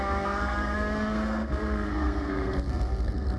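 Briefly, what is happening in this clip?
Race car engine heard from inside the cockpit, run hard on a qualifying lap around a short oval.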